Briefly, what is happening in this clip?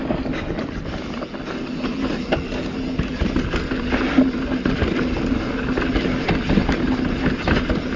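Mountain bike descending a dirt forest trail: a continuous rushing noise of tyres rolling over dirt and roots, with the bike rattling and knocking over bumps.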